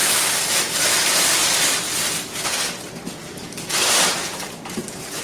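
Thin plastic bag crinkling and rustling as a plastic steaming tray is pulled out of it, loudest for the first two seconds, with another short burst about four seconds in.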